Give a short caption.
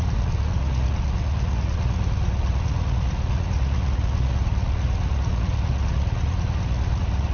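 Steady low rumbling hum with a thin, high-pitched whine above it, unchanging throughout, with no distinct events.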